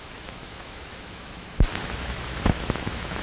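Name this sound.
click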